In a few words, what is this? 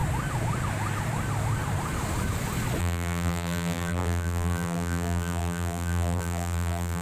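siren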